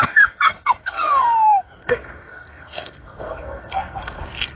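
A few short high squeaks, then one long squeal falling in pitch, followed by quieter chewing and crunching of crisp pani puri.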